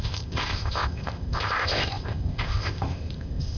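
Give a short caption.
Hands handling cardstock and small die-cut paper pieces on a craft mat.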